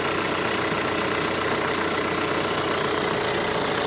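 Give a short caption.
The 1.9 TDI four-cylinder turbodiesel engine of a 2003 VW Golf idling steadily.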